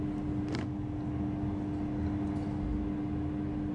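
Steady low room hum with one even tone held throughout, and a single sharp click about three quarters of a second in.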